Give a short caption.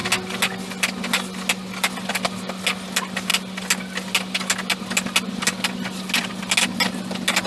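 Foam roller rolling under a body on a tiled floor: a dense run of small irregular clicks and rattles, over a steady low hum.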